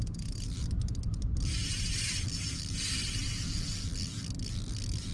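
Spinning reel ratcheting in short spells, about one and a half and two and a half seconds in, as a large carp is fought on 8-pound line, with a steady low rumble underneath.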